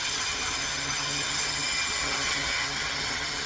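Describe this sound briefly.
Jet engines of F/A-18 Super Hornets running on a carrier flight deck as one taxis toward the catapult.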